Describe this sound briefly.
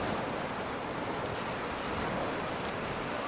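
Ocean surf washing up on a sandy beach: a steady, even rush of breaking waves.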